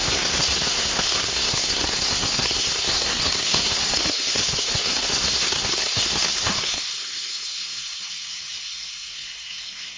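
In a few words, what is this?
angle grinder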